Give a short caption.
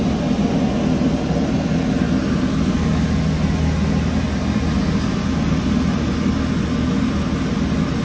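Steady mechanical hum of a room with a faint hiss, unchanging throughout, with no distinct events.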